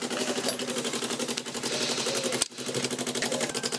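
Electric fuel pump on a Rover P6 V8 ticking rapidly and evenly with a low hum as it runs with the ignition on, briefly dipping about two-thirds of the way through.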